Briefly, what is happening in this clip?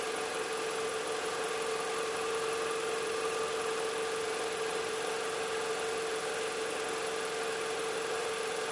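A steady mechanical hum at one constant pitch, like an engine or machine idling.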